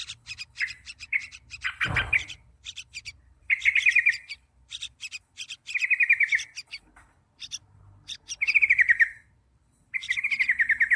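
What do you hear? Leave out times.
Yellow-vented bulbul nestlings begging in the nest.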